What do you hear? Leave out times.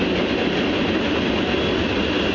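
Freight train cars rolling past, a steady, unbroken noise of wheels on the rails.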